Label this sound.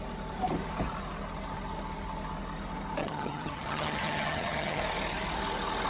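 diesel engine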